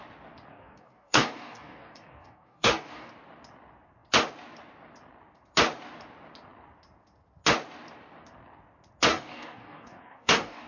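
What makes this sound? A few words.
pistol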